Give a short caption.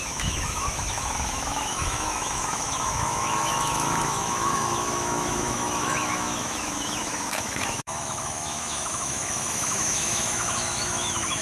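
Forest ambience: a steady high-pitched insect drone with scattered bird chirps, over a lower wavering hum.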